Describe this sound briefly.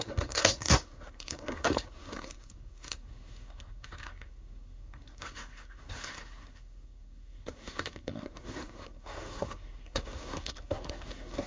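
A Priority Mail cardboard box being opened by hand: irregular tearing and crinkling of cardboard and packing tape.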